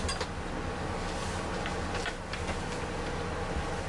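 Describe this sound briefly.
Steady mechanical hum inside a city bus cab, with a few faint clicks and knocks.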